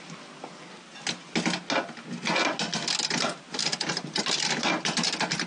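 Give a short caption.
Hand ratchet wrench clicking in quick runs while bolts are tightened on a steel step bracket, with clinks of metal tools and hardware between the runs.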